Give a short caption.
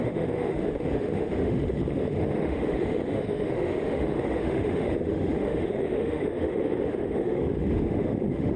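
BMW K1600GT's inline-six engine running under way beneath a steady rush of wind and road noise.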